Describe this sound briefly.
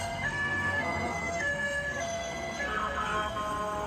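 Fire engine sirens passing in traffic.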